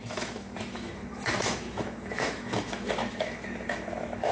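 A few scattered plastic clicks and knocks as a small pull-cord hand chopper is handled and its lid is taken off.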